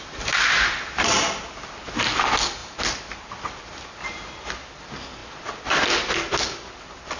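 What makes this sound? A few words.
knocks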